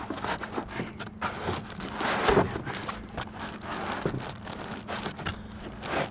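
Foam packing insert being worked free and lifted out of a cardboard box, with plastic wrap crinkling and foam rubbing and creaking in irregular rustles and crackles. The loudest rub comes about two and a half seconds in.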